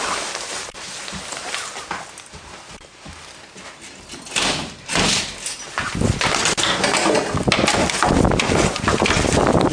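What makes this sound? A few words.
wind and snow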